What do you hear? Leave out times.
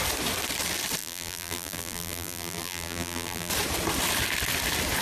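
Fluffy, snow-textured slime being stretched and pulled apart by hand, giving faint fine crackling and tearing sounds that come in several bursts.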